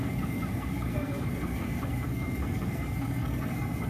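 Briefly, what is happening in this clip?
Steady mechanical running like an idling engine.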